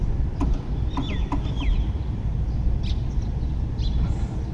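A few small birds chirping, short falling calls about a second in, over a low, steady outdoor rumble with a few faint clicks.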